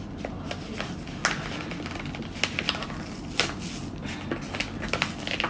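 A paper flour bag rustled and crinkled by hand, with a scattering of sharp taps and clicks, the strongest about a second and a half, two and a half and three and a half seconds in, over a low steady hum.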